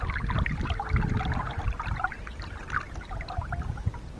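Small splashes and trickling water around a hand holding a piapara in the river as it is let go, over a steady low rumble.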